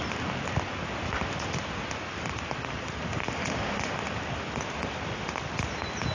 bonfire-sea-birds, White Sea, Russia - bonfire-sea-birds
bonfire-sea-birds.
Треск костра, шум морских волн, пение птиц в лесу.